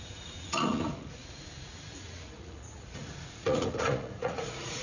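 Parts being handled and set in place on a gluing machine: a sharp clattering knock about a second in, then a longer bout of knocks and scraping over the last second and a half.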